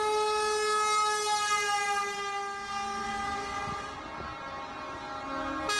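Truck air horns held down in a long blast as lorries drive past, the tone sliding slightly lower in pitch as one passes. About five and a half seconds in, a second, louder horn at a different pitch starts abruptly.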